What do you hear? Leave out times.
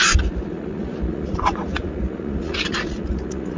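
Small plastic Lego bricks and plates being handled and fitted together: light clicks and short scraping rubs of plastic on plastic.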